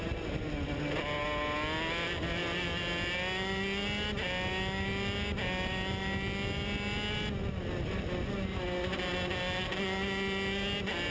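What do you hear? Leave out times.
KZ125 shifter kart's 125cc two-stroke engine at racing speed, heard close up from onboard. Its pitch climbs and falls back over and over.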